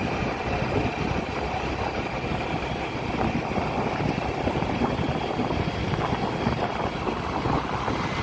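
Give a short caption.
Wind buffeting the microphone of a phone held on a moving motorcycle, over the steady running of the motorcycle's engine at road speed.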